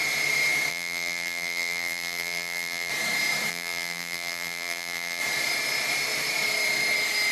Sound effects > Objects / House appliances
TOOLPowr-Samsung Galaxy Smartphone, CU Sander, Sanding Wood Nicholas Judy TDC
A sander sanding wood.